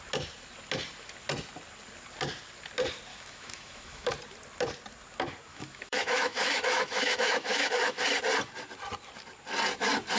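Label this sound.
saw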